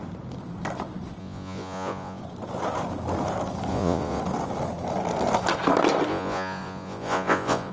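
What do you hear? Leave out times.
Skateboard wheels rolling over rough asphalt.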